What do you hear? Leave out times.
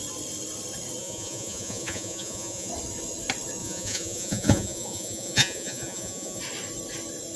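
Faster induction cooktop running just after being switched on: a steady hum with a faint high whine from the hob.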